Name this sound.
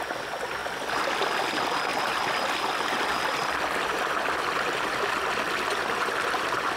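stream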